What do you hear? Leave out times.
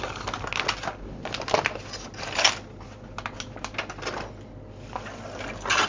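Knife slicing through a rested, medium-cooked flank steak: faint, irregular short cutting strokes and taps, a few of them louder.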